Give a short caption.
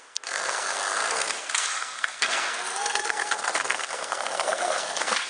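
Skateboard wheels rolling over pavement, a rough steady rumble with scattered clacks from the board and a few brief squeaks.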